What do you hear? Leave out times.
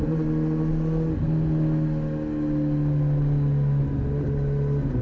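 Kawasaki ZX-14R's inline-four engine with an Akrapovic exhaust running hard and steady.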